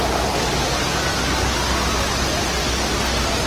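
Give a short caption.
Steady, even rushing noise with faint, indistinct crowd chatter underneath.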